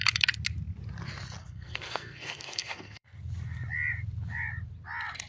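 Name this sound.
crow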